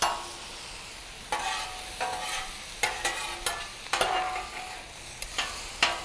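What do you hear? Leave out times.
Sliced vegetables sizzling on a 36-inch Blackstone griddle's steel flat top.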